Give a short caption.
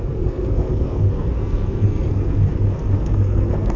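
Wind buffeting a bicycle-mounted action camera's microphone at racing speed: a loud, steady low rumble.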